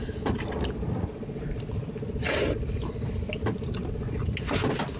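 Wet mouth noises of a man eating raw sea urchin roe straight from the shell: a few short slurping and sucking bursts, the clearest about two and a half seconds in and a cluster near the end. A faint steady hum runs underneath.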